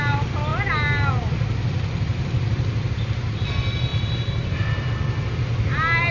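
Steady low rumble of scooter traffic. Over it, a voice with strongly gliding pitch sounds in the first second and a half and again at the end, with a steadier held tone in between.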